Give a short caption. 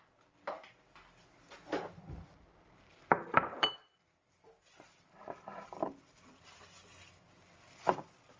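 Kitchen handling noises: scattered sharp knocks and clinks of bowls and utensils on the counter.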